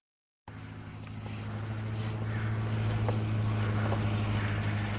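Single-engine high-wing light propeller airplane passing low overhead, its engine drone cut off for half a second near the start, then growing louder over the next two seconds and holding steady. A couple of sharp clicks near the end.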